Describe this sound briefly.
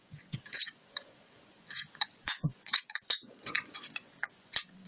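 Needle-nose pliers folding the cut rim of an aluminium soda-can bottom inward, bit by bit: irregular sharp clicks and crinkles of the thin metal being bent.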